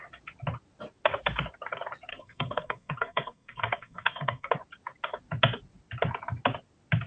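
Typing on a computer keyboard: a quick, irregular run of faint key clicks, heard through a video-call microphone.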